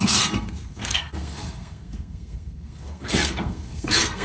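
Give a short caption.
Ratchet wrench with a 15 mm socket on an extension backing out the skid plate bolts.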